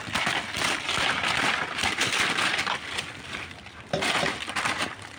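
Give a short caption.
Dry leaves crackling and rustling as a freshly caught fish is unhooked and handled on the ground.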